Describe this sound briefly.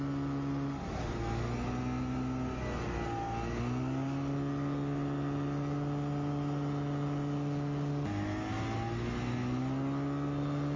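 Engine of a small plane, a snowmobile-type engine, running hard while it moves across snow. Its pitch dips and climbs again several times as the throttle is eased and opened.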